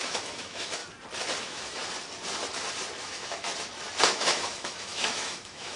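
Clear plastic bag crinkling and rustling as a car speaker is worked out of it by hand, in irregular crackles with a louder burst about four seconds in.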